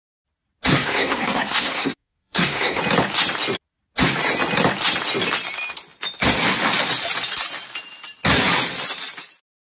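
Ceramic dinner plates smashing: five separate crashes, each a sudden loud hit trailing off over about a second, several stopping abruptly.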